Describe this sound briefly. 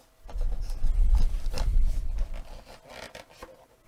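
A cardboard trading-card box being picked up and handled on a table.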